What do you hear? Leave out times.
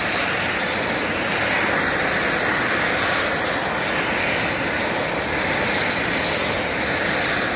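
Gas welding torch flame hissing steadily while it heats and welds two 20A steel pipes laid side by side.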